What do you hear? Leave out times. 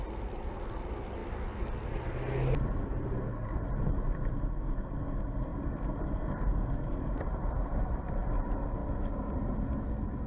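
Car traffic and wind noise heard from a camera mounted on a moving bicycle, a steady rushing noise strongest in the low end.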